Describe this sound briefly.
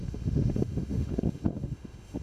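Footsteps and rustling through tall dry grass in irregular bursts.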